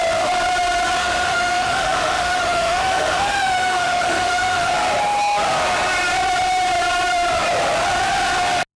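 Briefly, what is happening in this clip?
A group of futsal players chanting and shouting together in a championship celebration, very loud, with several long high cries over the chant.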